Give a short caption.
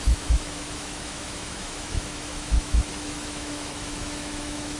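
Conquest 515 CNC router cutting parts from a sheet.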